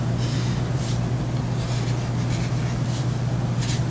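A black marker writing on a sheet of paper in short, faint scratchy strokes, about one a second, over a steady low hum.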